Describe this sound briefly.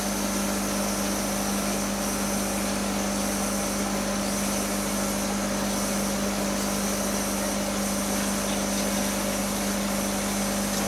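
Steady hum of aquarium equipment running, with a constant low tone and fainter higher tones above it that do not change.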